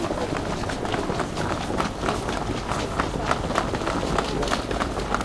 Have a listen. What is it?
ambience, railway station, city, Voronezh
Suitcases are moving (rolling) down the platform
Voronezh main rail-way terminal